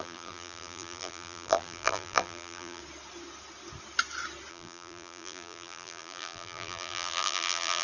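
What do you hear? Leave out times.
Chopped onions hitting hot oil in an aluminium kadai and sizzling, the hiss starting suddenly and slowly settling as they fry toward light golden brown.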